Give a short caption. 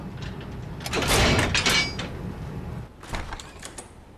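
Steel watertight door on a ship being unlatched and opened by hand: a few clicks of its lever latches.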